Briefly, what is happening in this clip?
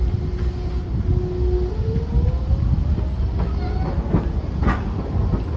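Hiroden articulated tram No. 3805 pulling away.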